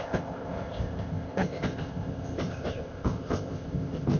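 Miniature railway train running on its track: wheels clacking over rail joints in pairs about a quarter second apart, roughly once a second, over a steady low rumble.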